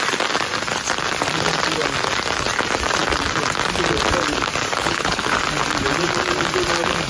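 Steady rain falling, with many drops ticking sharply on an umbrella held overhead.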